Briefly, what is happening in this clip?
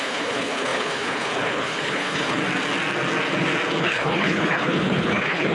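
F-35C Lightning II's single F135 afterburning turbofan running in afterburner as the jet turns away overhead.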